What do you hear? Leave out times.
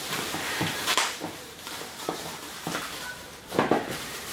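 Crinkling and crackling of plastic packaging with several sharp clicks, as small clear plastic sauce cups are handled.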